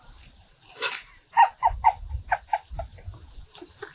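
A young woman laughing heartily: a breathy outburst about a second in, then a run of short 'ha' bursts, about three a second.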